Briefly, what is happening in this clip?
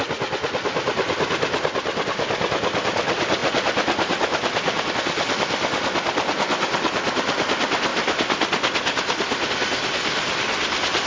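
Kaman K-MAX helicopter's intermeshing twin rotors beating with a rapid, even blade slap over the running turbine as the helicopter comes down and sets down to land.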